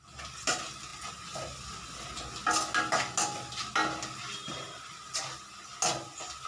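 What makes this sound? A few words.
frying onions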